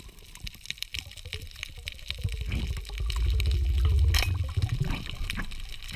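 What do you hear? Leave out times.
Underwater water noise heard through a camera housing: low swelling rushes and gurgles of water moving past, with a few sharp clicks or knocks along the way.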